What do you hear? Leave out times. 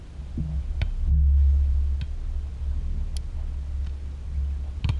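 Wind rumbling on the microphone in uneven gusts.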